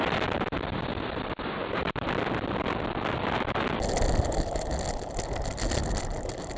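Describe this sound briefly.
Wind and road noise on a bicycle-mounted camera while riding.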